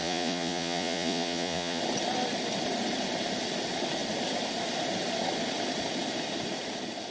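Waterfall pouring over a rock face, a steady rushing of water that fades out near the end.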